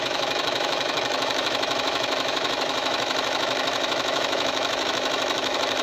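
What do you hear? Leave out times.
Victoria Nuzstitch ZZ-570 household sewing machine running steadily at speed while stitching a pattern stitch.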